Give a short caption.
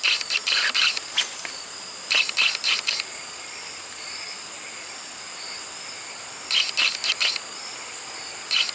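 Insects chirping in a steady, high, even chorus.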